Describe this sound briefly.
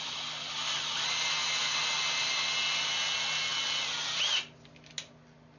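Cordless drill in slow speed turning a 6-32 tap into a small drilled hole in the metal lathe headstock, its motor whining steadily.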